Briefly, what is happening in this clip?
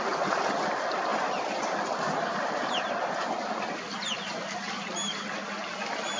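Waterside ambience: a steady wash of lapping water under a faint low hum.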